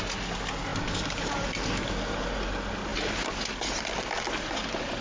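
Scattered small clicks and rustles from a handheld camera being moved and gripped inside a car, thickest about three seconds in, over a faint low steady hum.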